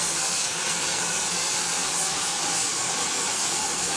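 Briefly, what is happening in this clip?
Bombardier Global Express business jet's Rolls-Royce BR710 turbofans running at ground idle: a steady whine with several held tones over an even rushing noise.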